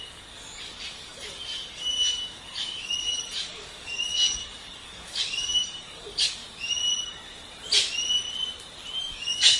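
Birds calling: a series of short, high whistled notes, roughly one a second, mixed with sharp, brief chips, the loudest chip coming near the end.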